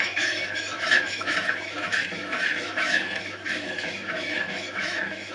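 Sugar being stirred into warm water in a bowl, a utensil scraping against the bowl in repeated strokes as the sugar dissolves.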